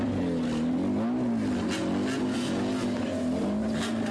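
Race car engine revving hard at full throttle as it pulls away, its pitch rising and falling repeatedly. Very loud.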